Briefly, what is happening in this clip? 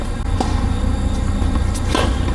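Tennis ball bounced on a hard court a few times.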